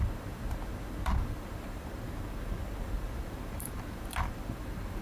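A few short, sharp plastic clicks and knocks as hands pry and peel the side piece off a Xiaomi Mi Drone 4K remote controller; the loudest comes about a second in, two more near the end.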